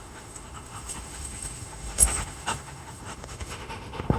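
Dogs panting as they play, with a sharp knock about two seconds in and another shortly before the end.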